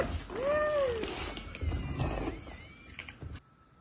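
Sphero R2-D2 toy droid beeping and whistling from its speaker: two rising-and-falling warbles, then higher gliding whistles, a few clicks, and quiet from about three and a half seconds in.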